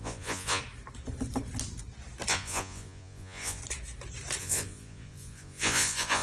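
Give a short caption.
Scattered light taps and paper handling sounds as a cardstock die-cut with foam adhesive squares is picked up, moved and set down on a cutting mat, over a faint steady low hum.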